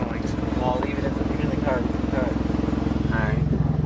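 1992 Toyota Corolla engine running steadily, heard with voices over it; its note changes a little over three seconds in.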